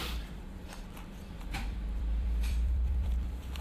cologne, griechenpforte, bäckerei
in einer bäckerei mittags, verkäuferin und tütenrascheln
soundmap nrw - social ambiences - sound in public spaces - in & outdoor nearfield recordings